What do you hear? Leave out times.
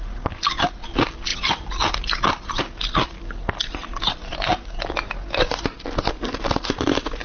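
A person chewing and biting through hard, clear ice cubes close to a clip-on microphone.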